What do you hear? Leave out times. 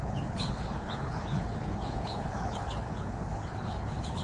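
Small birds chirping in many short high notes over a steady low rumble.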